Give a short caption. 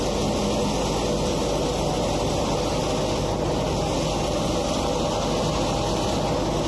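Tractor-driven (PTO) threshing machine running steadily: a loud, unbroken mechanical drone of the tractor's diesel engine and the thresher's spinning drum.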